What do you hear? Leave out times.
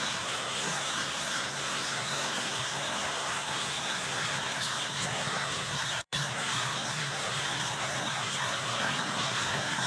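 Aerated water in a koi tub fizzing and pattering steadily as air bubbles break at the surface, with a couple of faint ticks.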